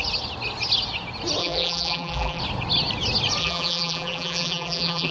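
Many small birds chirping together in a dense, continuous chorus of short, overlapping high chirps.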